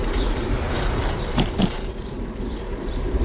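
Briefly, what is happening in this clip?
Wind rumbling on a GoPro's microphone during a slow bicycle ride, with steady road noise from the bike rolling over asphalt.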